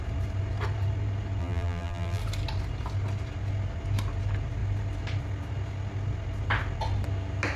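Light clicks and taps of a spatula and ingredients in a nonstick frying pan, the sharpest about six and a half and seven and a half seconds in, over a steady low electrical hum from the cooktop.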